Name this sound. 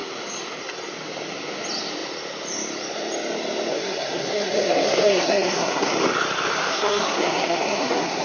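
engine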